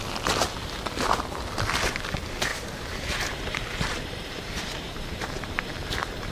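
Footsteps of a person walking on a dirt and gravel road, a short scuffing stroke with each step.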